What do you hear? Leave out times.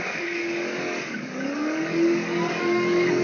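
Ford XA Falcon coupe doing a burnout.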